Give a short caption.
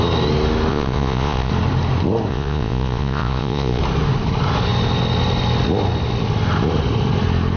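Motorcycle engine heard from on board at low speed.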